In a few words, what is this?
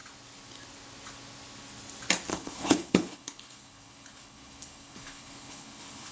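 camera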